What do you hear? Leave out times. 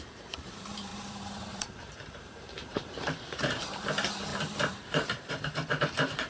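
Cats at play.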